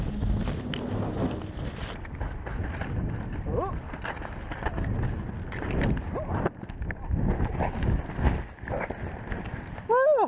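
Skis sliding and scraping over snow at speed with wind rushing over a chest-mounted action camera's microphone, plus a couple of short voice sounds that fall in pitch, around three and a half and six seconds in.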